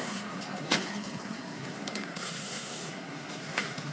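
Aerosol spray-paint can hissing in short bursts: one ending just after the start and another about two and a half seconds in. A sharp click comes about a second in and another near the end.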